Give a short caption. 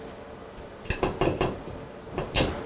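Spatula scraping and knocking against a mixing bowl as thick cream cheese frosting is scooped out and dropped onto a cake.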